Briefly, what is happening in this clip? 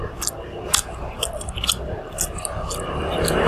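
Close-up chewing of grilled intestines eaten with the fingers: wet mouth sounds with irregular sharp clicks and smacks.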